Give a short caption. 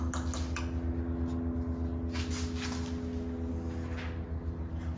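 A steady low mechanical hum.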